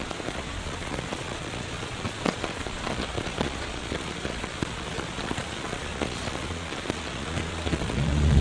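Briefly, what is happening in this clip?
Heavy rain falling steadily, with many close raindrops ticking and splashing.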